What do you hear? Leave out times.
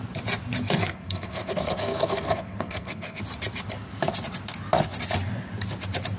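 Pressed eyeshadow being scraped and dug out of a palette's pans with a small tool: continuous dry scratching and rubbing, dotted with small clicks as the powder cake crumbles.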